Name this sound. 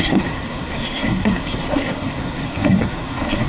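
footsteps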